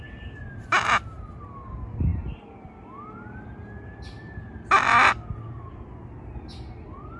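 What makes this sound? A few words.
macaw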